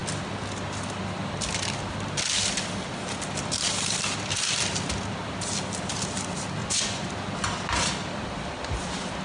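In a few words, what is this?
baking paper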